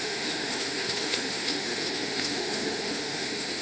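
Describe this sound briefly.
A steady rain-like hiss with faint scattered crackles, slowly getting quieter.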